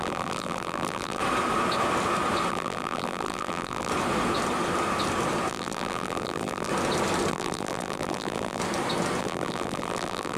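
Steady running noise of a Mercedes-Benz 1626 coach under way, with a light tick repeating evenly about one and a half times a second.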